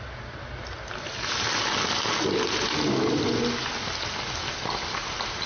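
Garlic cloves and chilies dropped into hot oil in a frying pan: a loud sizzle starts suddenly about a second in, then eases to a steady fry with scattered pops.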